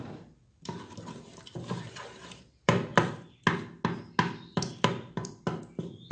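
Wooden spatula stirring and scraping lumps of butter around the inner pot of an electric pressure cooker. At first it is soft scraping, then from about halfway through it becomes quick repeated strokes, about three a second.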